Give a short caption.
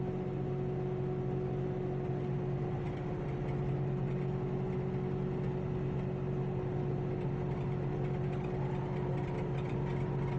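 Kioti NX6010 tractor's diesel engine running at a steady speed while it drives a bush hog rotary cutter through a clover plot, with a constant mechanical whine over the engine hum.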